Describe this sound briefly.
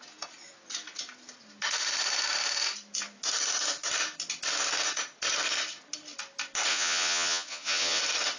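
Metalwork on a steel floor pan repair panel.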